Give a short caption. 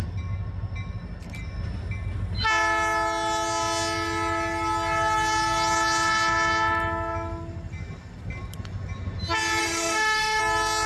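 Air horn of an EMD GP40-2 locomotive, a Nathan Airchime P3 listed with its number 1 chime dead, sounding the grade-crossing signal: long, long, short, long.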